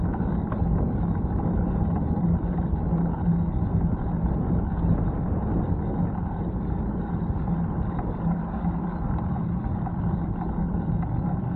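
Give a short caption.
Steady rumbling noise of riding a bicycle, wind and road noise on the camera.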